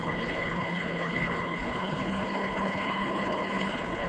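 Steady whine of small electric motors: several high tones held over a hiss, with a slight rise in pitch about two seconds in.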